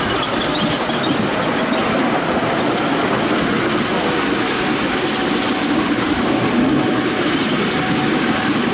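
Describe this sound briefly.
Miniature railway train hauled by a miniature BR Class 31 locomotive, heard from on board while running along the track: a steady rumble of wheels on rail with some clickety-clack, and a faint steady whine through much of the ride.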